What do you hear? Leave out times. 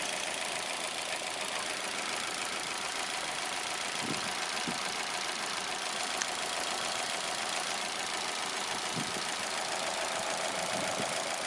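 Opel Mokka's 1.6 Ecotec four-cylinder petrol engine idling steadily, heard with the bonnet open.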